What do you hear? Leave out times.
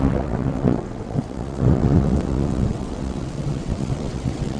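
Thunderstorm.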